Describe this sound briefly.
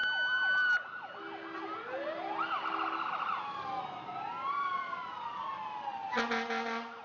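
Emergency vehicle sirens passing: wails that rise and fall, several overlapping.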